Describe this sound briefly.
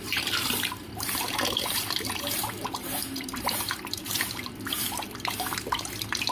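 Water trickling and dripping steadily, an even splashy patter of many small irregular drops.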